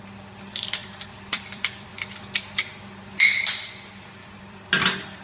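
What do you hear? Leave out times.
Metal items clinking and clattering as they are handled and moved on top of a MIG welder: scattered light clicks.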